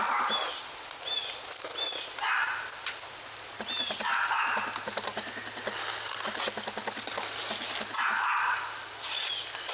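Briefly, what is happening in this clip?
An animal calling repeatedly.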